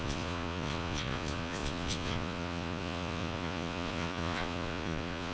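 Light clicks and taps of the AC compressor's refrigerant hoses and their metal fittings being handled and pushed aside by hand, clustered in the first couple of seconds and again near the end. They sit over a steady background hiss.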